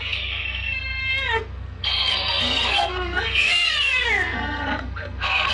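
A cat yowling at a talking hamster plush toy, which plays each sound back in a higher, squeakier voice. Cat and toy take turns several times.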